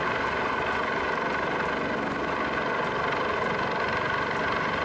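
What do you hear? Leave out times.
Airbus AS365 Dauphin helicopter hovering overhead with a load on a long line, running steadily: a constant rotor and turbine noise with several steady whining tones over it.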